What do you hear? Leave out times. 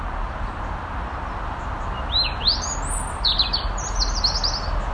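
A robin singing.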